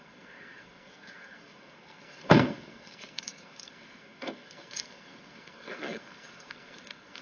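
Suzuki Jimny car door shut with a single loud slam about two and a half seconds in, followed by keys jingling and clicking, with a couple of softer knocks.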